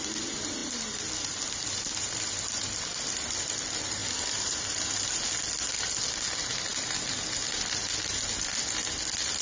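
Oil sizzling around semolina appam batter frying in an appam pan, a steady hiss scattered with small crackles, just after oil was added at the sides of each ball.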